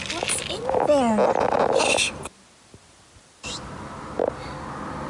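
A person's wordless vocal sounds with pitch sliding downward and wavering, loudest about one and a half seconds in. The sound then drops out for about a second, and a single short, sharp noise follows.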